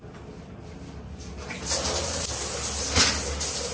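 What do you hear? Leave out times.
A shower running over a bathtub.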